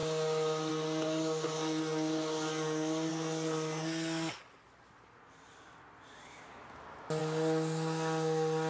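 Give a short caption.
Handheld electric sander running with a steady motor hum while sanding down cured body filler on a car's wheel arch.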